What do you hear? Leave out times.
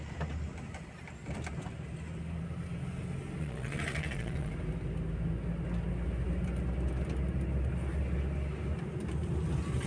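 Steady low rumble of a car's engine and tyres while it drives along a highway.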